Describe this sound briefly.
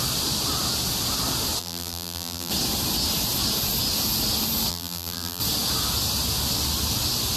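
Cicadas singing in a steady, high-pitched chorus.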